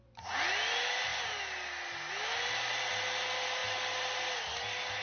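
Hot air dryer brush switched on: its motor spins up with a rising whine over a steady rush of air. The whine drops and climbs again as the twist dial is moved between speed settings, then winds down near the end.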